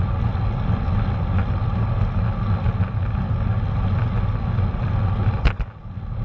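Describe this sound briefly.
Steady wind rush and road noise on the microphone of a GoPro Hero 4 Black riding along on a bicycle, with scattered small knocks from bumps.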